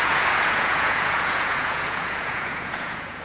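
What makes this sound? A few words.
audience applause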